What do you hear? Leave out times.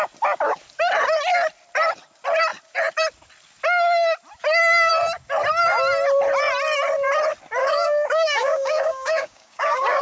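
A pack of beagles baying as they run a rabbit's scent trail. First come short, separate chops.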